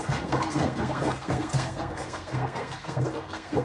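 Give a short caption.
Water splashing and sloshing in a small basin of soapy bathwater as a wet cat moves about in it, in quick, irregular splashes throughout.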